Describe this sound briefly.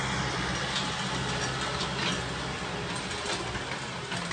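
Kubota M6040SU tractor's diesel engine running steadily under load as it pulls a disc plough through dry ground.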